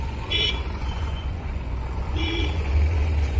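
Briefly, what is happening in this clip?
Passing road traffic rumbling.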